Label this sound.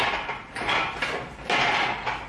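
engine crane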